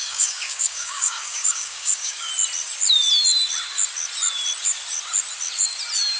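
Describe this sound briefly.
Ambient forest sounds.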